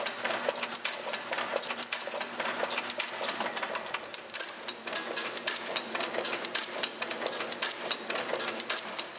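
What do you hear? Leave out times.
Artos CS-6-E wire cutting and stripping machine running, its mechanism making a fast, steady clatter of clicks over a low motor hum.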